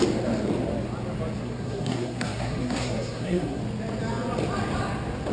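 Hockey play on a plastic sport-court floor: a few sharp clacks of sticks and puck, with players' voices calling out.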